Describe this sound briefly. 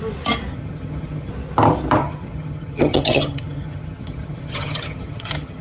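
Metal spoon knocking and clinking against a glass mixing bowl while thick batter is spooned over a skewered hot dog.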